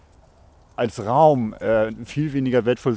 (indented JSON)
{
  "description": "ungeordnete und glatte flächen im öffentlichen raum. eine grosse rasenfläche ist zu einer baustelle geworden...",
  "latitude": "53.52",
  "longitude": "9.98",
  "altitude": "1",
  "timezone": "Europe/Berlin"
}